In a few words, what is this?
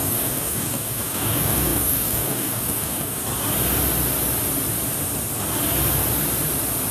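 rowing machine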